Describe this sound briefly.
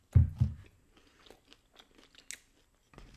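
Close-miked chewing of a mouthful of crisp thin-crust pizza.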